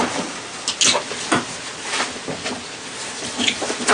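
Nylon tactical backpacks being handled: fabric rustling with a few short knocks and scrapes, one about a second in and another about half a second later.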